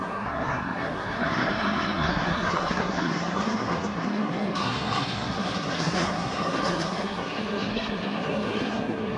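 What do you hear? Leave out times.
Jet noise from a formation of T-50B trainer jets, each with a single turbofan engine, flying past, with whining tones that glide in pitch as they pass.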